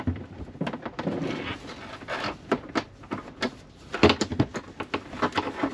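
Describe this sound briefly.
A long run of irregular knocks, thuds and scrapes as 200 Ah lithium iron phosphate batteries are set down, pushed and shifted into place in a plywood battery compartment.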